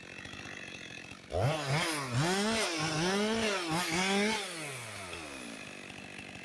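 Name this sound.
chainsaw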